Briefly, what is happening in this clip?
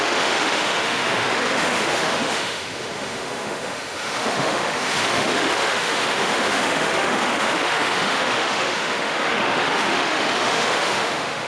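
Small waves breaking and washing up a sandy beach.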